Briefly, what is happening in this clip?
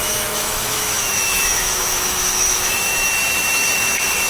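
Electric motor and propeller of a radio-controlled TopFlite Cessna 182 Skylane model whining steadily in flight, the pitch sliding slowly lower.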